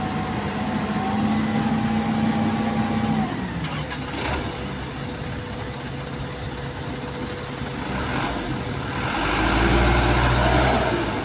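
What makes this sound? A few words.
excavator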